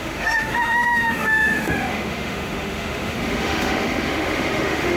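A rooster crowing once, one long call that sags in pitch at the end, over steady background noise; a single light knock comes near the end of the crow.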